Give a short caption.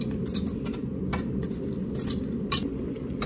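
Hand-held wire whisk stirring egg yolks and sugar in a stainless steel bowl, its wires making light, irregular ticks and clinks against the bowl over a low steady hum.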